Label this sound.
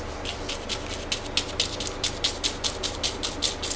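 paintbrush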